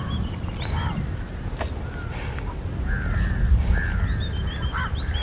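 Several birds calling and chirping, short high chirps and buzzy calls throughout, over a few faint clicks and scrapes of a steel spoon scooping chicken out of a charred tender coconut.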